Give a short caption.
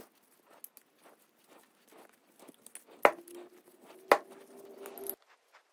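Small metal clicks and clinks as a tie rod end is threaded by hand onto its greased steering tie rod and handled on the bench.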